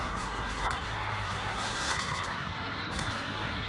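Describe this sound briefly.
Steady drone of IH rotary combines harvesting soybeans across the field, engines and threshing running without a break. A few brief rustles of nearby brush.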